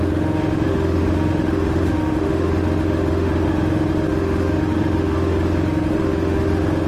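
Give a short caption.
Boat's outboard motor running at a steady, unchanging speed.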